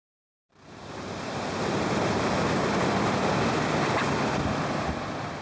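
Surf breaking on a beach with wind on the microphone, an even rushing noise that fades in about half a second in and fades out near the end. One brief sharp sound stands out about three and a half seconds in.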